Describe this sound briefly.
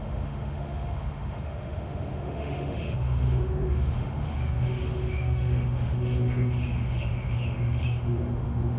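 Outdoor ambience.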